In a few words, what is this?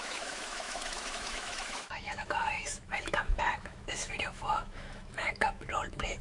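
whispering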